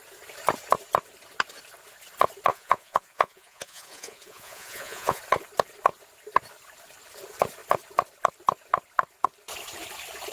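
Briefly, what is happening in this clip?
Cleaver mincing fish flesh against a metal bowl.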